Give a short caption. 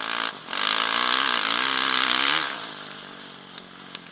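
Yamaha motocross bike's engine, close to a helmet camera, revving hard under full throttle and easing off between pulls.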